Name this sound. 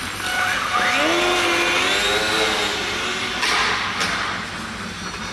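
RC plane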